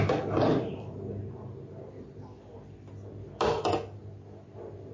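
A few short knocks against quiet room tone: a cluster in the first second and a sharper double knock about three and a half seconds in.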